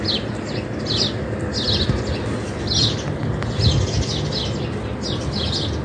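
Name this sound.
songbird flock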